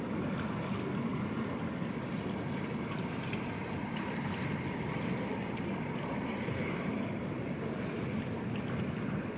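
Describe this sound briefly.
Steady churning of water from a swimming pool's bubble or massage jets close by.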